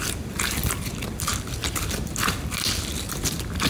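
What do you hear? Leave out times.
Glossy slime peeled out of a plastic mold and kneaded and stretched by hand: a stream of small sticky clicks and pops.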